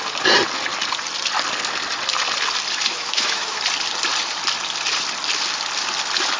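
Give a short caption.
Water gushing steadily from a well's outlet pipe and splashing onto the ground as a Leonberger drinks from the stream. A few short, sharp splashes stand out.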